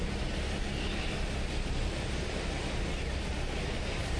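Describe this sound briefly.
Motorbike running steadily at riding speed along a city street, its engine rumble mixed with the noise of surrounding scooter traffic.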